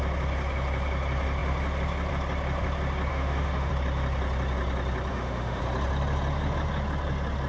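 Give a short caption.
1986 Mack R-model semi tractor's diesel engine idling steadily.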